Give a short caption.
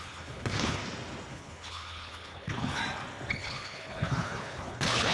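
Basketball bouncing on a hardwood gym floor: about five sharp bangs at uneven spacing.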